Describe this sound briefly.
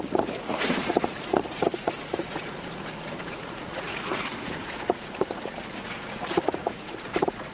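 Ford Bronco crawling over a rutted, rocky trail: a low steady engine hum under wind noise, with frequent irregular knocks and clatter as the truck rocks and bumps through the ruts.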